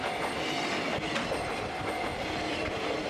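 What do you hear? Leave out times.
Freight train hauled by a JR Freight EF66 electric locomotive passing close by, the container wagons' wheels clattering rhythmically over the rail joints, while a level-crossing alarm bell rings steadily.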